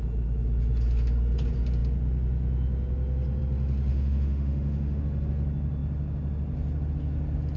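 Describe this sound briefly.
Double-decker bus engine and automatic gearbox heard from inside the bus.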